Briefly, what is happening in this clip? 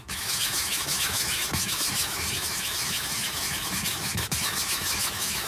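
Coarse P80 sandpaper rubbed by hand back and forth over the cloudy plastic top of a solar sidewalk light, scuffing off the white, crusty broken-down surface over the solar cell.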